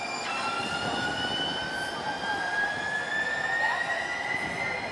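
San Diego Trolley light-rail car pulling away and accelerating. Its electric traction drive gives a whine that rises steadily in pitch, over a steady rolling rumble.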